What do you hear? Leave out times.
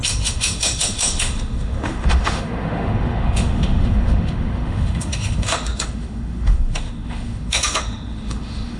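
Several short bursts of rapid metallic clicking from a hand ratchet wrench working bolts on a minibike engine.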